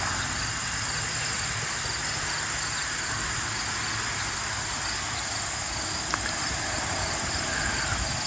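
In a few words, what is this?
insects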